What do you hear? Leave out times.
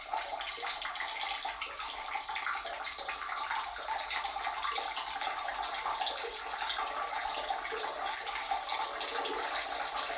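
A man's stream of urine splashing into the water of a toilet bowl.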